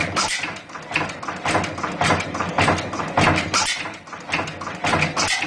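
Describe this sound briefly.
Hot bulb stationary oil engine (Triumph/Invincible type) running: a steady, rapid mechanical clatter and knocking.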